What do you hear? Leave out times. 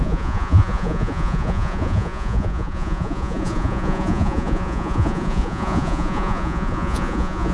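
Car driving, heard from inside the cabin: a steady, loud rumble of engine and tyre noise with some wind.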